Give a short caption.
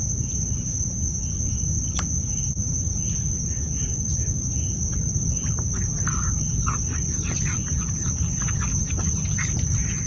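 Young raccoon eating grapes from a bowl: faint, scattered wet chewing and lapping clicks, coming in clusters, over a steady high-pitched background tone.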